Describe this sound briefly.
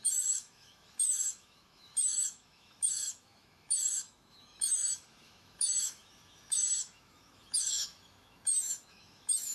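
Rainbow lorikeets calling.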